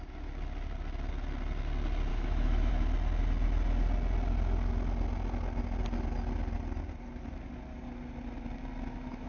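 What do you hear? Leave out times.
Diesel engine of a semi-tractor pulling a loaded tanker trailer at low speed.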